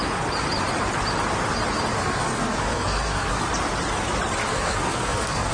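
Steady rushing of flowing stream water, with a faint high chirping over it in the first half.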